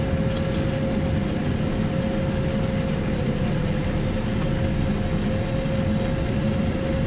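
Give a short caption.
Boeing 787-9 jet engine and airflow heard from a window seat in the cabin: a steady rumble with a constant high tone over it, held unchanged while the airliner descends toward landing.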